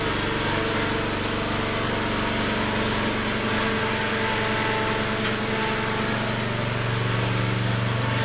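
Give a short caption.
Truxta 4x4 mini dumper's small engine running steadily under load, its pitch rising and falling a little as the laden dumper is driven along.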